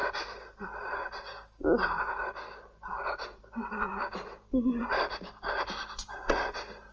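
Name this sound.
breathing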